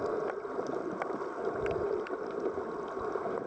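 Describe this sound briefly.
Underwater sound: water rushing and gurgling past the microphone with a steady muffled drone, irregular low thumps and scattered faint clicks.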